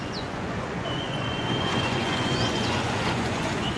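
Steady road traffic noise. A thin, high, steady tone runs through the middle for about two seconds, and two short, high falling chirps come near the start and near the end.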